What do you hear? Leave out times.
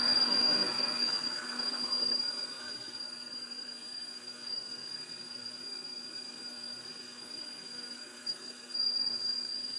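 High-speed dental handpiece whining steadily at a high pitch as its bur trims the teeth of a stone dental model, preparing them for veneers; the pitch dips briefly now and then as the bur bites.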